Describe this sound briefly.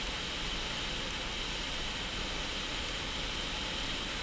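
Hot air rework station blowing a steady stream of air through its nozzle: a continuous, even hiss.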